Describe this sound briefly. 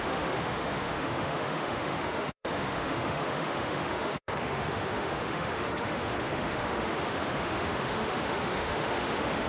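Steady rush of a shallow mountain river running over a bed of boulders.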